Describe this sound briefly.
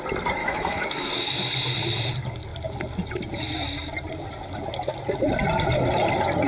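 Scuba regulator breathing underwater: a short hissing inhale through the regulator.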